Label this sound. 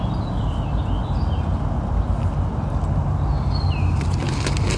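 duck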